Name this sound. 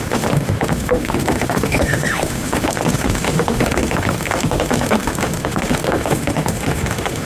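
sheep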